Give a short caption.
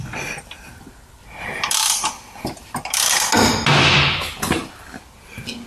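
Ratchet wrench clicking in short irregular bursts as the 1.5 dCi diesel engine is turned over by hand through a few revolutions, a check that the new timing belt keeps the timing marks aligned.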